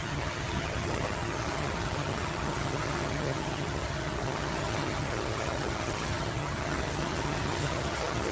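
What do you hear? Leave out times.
Wind buffeting the microphone over the steady rush of water along a passenger boat's hull as it crosses choppy water.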